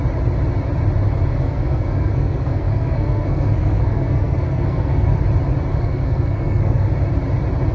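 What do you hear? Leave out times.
Steady low rumble of a car's engine running, heard from inside the cabin, with no change in pitch or level.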